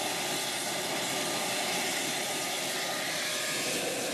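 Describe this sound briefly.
F-16C Fighting Falcon's General Electric F110 turbofan running at ground idle: a steady rushing roar with a high turbine whine.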